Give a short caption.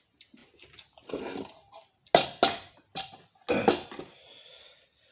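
A few sharp knocks and handling noises as a plastic plate with a spoon and fork is cleared off a wooden table.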